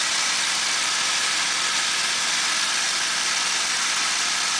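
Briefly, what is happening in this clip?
P-51 Mustang's V-12 piston engine heard from the rear seat inside the cockpit in flight through an Immelmann: a steady drone with a constant low hum under a dense rushing noise.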